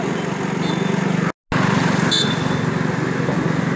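A vehicle engine idling with a steady low hum. The sound drops out completely for a moment about one and a half seconds in, and a brief high chirp comes just after.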